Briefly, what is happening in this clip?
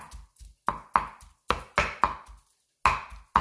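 Cleaver chopping ground pork belly on a thick wooden chopping block.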